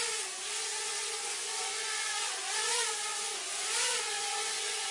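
Xiaomi MITU quadcopter's motors and propellers whining steadily in flight, the pitch rising and falling slightly as the throttle changes.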